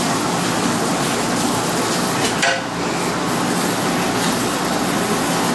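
Steady background hum of indoor or street noise, with one sharp knock about two and a half seconds in.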